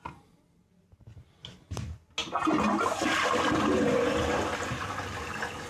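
A few light clicks at the flush valve, then about two and a half seconds in an old toilet fitted with a dual-flush conversion valve flushes. The water rushes into the bowl and swirls, loudest just after the start, then eases off. This is a test flush after readjusting the valve's quick-flush setting.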